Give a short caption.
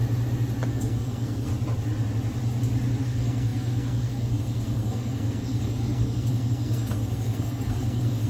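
A steady low hum, with a few faint taps of a plastic spatula against a nonstick skillet.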